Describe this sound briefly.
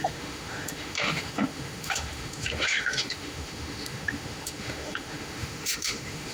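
Raw green papaya being sliced against the upright blade of a bonti, the Bengali floor-mounted cutting knife: irregular sharp, crisp cutting clicks, with a faint background between them.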